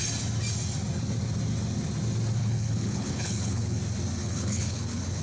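Freight train tank cars rolling slowly past close by: a steady low rumble of wheels on rail, broken three times by short, high wheel squeals. A CSX diesel locomotive placed mid-train comes up alongside near the end.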